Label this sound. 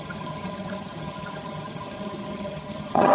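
snoring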